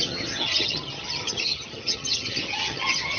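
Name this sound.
bird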